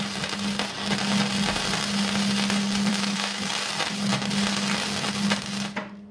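Gasless flux-core MIG welder arc crackling steadily as a bead is run on steel tube, stopping abruptly about five and a half seconds in. A steady low hum runs underneath.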